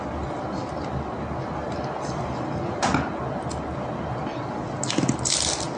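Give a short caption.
Crisp fried samosa pastry being torn apart by hand and chewed.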